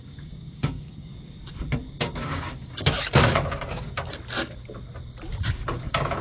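Irregular knocks, clicks and scrapes of a just-landed flathead catfish and tackle being handled, the loudest clatter about three seconds in.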